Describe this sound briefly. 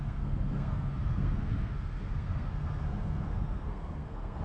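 Road traffic on a busy street: cars passing one after another, their tyre hiss swelling and fading several times over a steady low rumble.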